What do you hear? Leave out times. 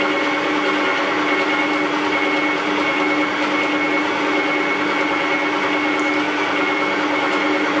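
Electric meat grinder running steadily while grinding meat: a steady motor hum with a high whine over it, as the minced meat is pushed out through the grinder plate.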